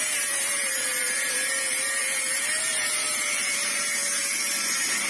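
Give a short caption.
Handheld angle grinder grinding metal: a steady hiss of disc on metal under a motor whine that wavers and dips in pitch as the disc is pressed into the work.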